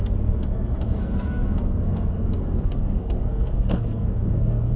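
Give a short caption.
Car driving: a low, steady rumble of engine and road noise.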